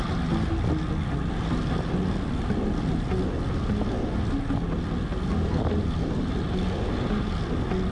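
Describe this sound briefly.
Wind rushing over the microphone of a handlebar-mounted camera on a road bike at riding speed: a loud, steady low rumble with no breaks.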